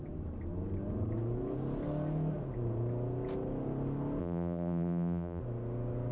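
2013 Kia Soul's four-cylinder engine, heard from inside the cabin, accelerating hard with the six-speed automatic in manual mode. The revs climb and drop twice as it is shifted up, then hold steady.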